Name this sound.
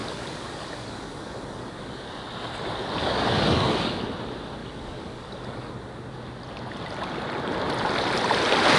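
ocean waves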